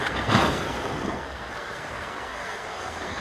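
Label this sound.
sea waves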